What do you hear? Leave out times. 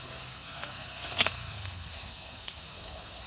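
Steady chorus of insects.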